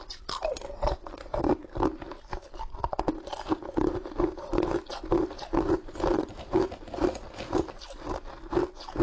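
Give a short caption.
Hard clear ice cubes being bitten and chewed close to the microphone: a continuous run of sharp cracking crunches with a steady chewing rhythm.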